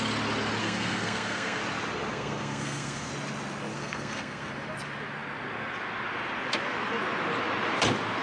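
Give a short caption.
Steady low running of a car engine, the '85 Oldsmobile's 3.8-litre GM V6. Over it come a few sharp thumps.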